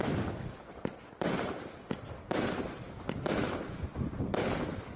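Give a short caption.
Cosmic Fireworks Ground Shaker, a 254-shot compound cake, firing its barrage.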